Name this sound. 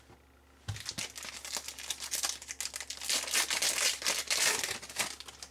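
card pack wrapper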